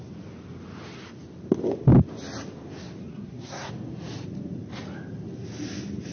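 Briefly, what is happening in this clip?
Dry, dusty sand-cement powder being raked and sifted through bare fingers.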